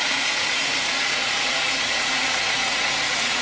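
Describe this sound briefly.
Sawmill band saw running and cutting lengthwise through a teak log: a steady machine noise with a high, even whine.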